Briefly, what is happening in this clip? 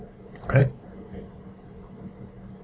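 Computer mouse clicking, faint and sparse.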